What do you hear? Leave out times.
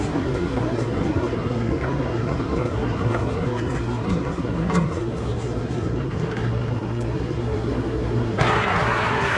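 Takeuchi TB2150 excavator running steadily at working speed.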